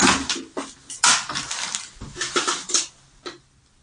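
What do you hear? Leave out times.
Irregular crunches and knocks of people moving over a debris-strewn floor.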